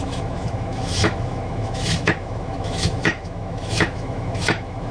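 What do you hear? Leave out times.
Kitchen knife cutting an apple into chunks on a wooden cutting board.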